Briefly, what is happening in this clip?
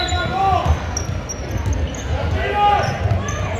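A basketball dribbled on a hardwood gym floor during play, with indistinct voices of players and spectators echoing in the large hall.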